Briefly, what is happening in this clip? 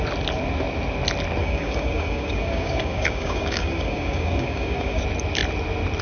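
Close-up mouth sounds of a person chewing a mouthful of fried rice vermicelli, with scattered wet clicks and smacks. A steady low hum and a steady high whine run underneath.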